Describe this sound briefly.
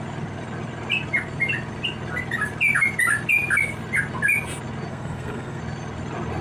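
Yellow-vented bulbuls (trucukan) chirping: short clusters of two to four notes.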